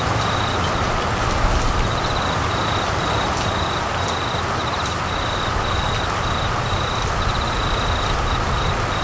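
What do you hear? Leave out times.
Steady rain falling.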